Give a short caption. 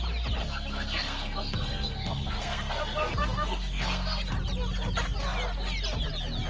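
A flock of feeding chickens and young chicks clucking and peeping, many short calls overlapping.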